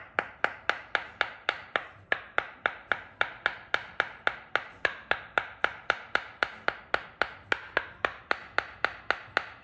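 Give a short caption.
Tok sen massage.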